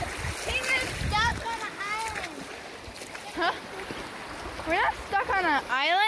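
Splashing and rushing water of a shallow stream, heaviest in the first second or so. Over it are several high, arching voice-like calls that get louder near the end.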